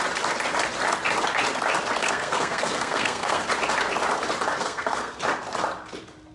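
Audience applauding, many hands clapping together, dying away about five and a half seconds in.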